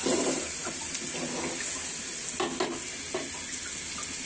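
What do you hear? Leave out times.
Metal spatula scraping and knocking against a metal pot as chicken and potato curry is stirred and fried over a gas flame, with a steady sizzle underneath. The masala is frying down to the stage where the oil separates.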